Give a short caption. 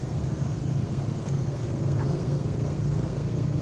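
Steady low engine drone, with a few faint ticks over it.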